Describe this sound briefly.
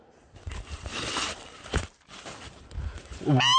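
Hand-blown goose call worked to a passing flock: a long run of rapid honking clucks.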